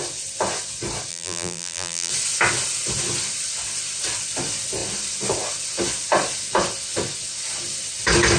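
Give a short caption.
Spoon stirring rice and vermicelli as they fry in margarine and oil in a granite pan: a steady sizzle with frequent clicks and scrapes of the spoon on the pan.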